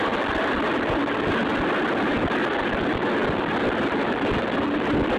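Tractor diesel engine running steadily while driving on the road, heard loud from the cab beside its upright exhaust stack, with wind buffeting the microphone.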